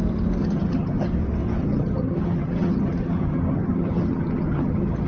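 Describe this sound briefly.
A steady low mechanical hum, like a running engine or motor, with scattered light clicks and knocks.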